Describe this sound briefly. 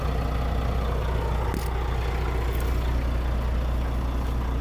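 John Deere 210C tractor loader's diesel engine idling steadily.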